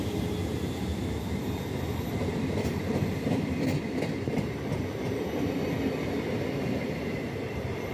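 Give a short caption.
ÖBB class 1144 electric locomotive accelerating away with its train: the loud run of its cooling blowers, the source of its "Alpine vacuum cleaner" nickname, under a whine that rises in pitch as it gathers speed. The coaches follow rolling past.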